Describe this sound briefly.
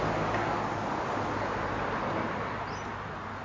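Thick curry being stirred with a wooden spoon in a cast iron camp oven over a gas burner, a steady scraping, simmering noise.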